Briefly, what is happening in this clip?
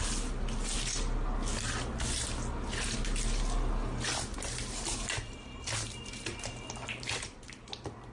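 Hands squishing, pressing and squeezing slime, with many short sticky pops and crackles.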